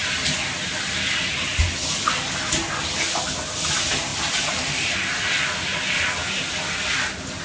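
Water running steadily from a handheld shower head and spraying onto a dog in a bathtub. A soft low thump about one and a half seconds in.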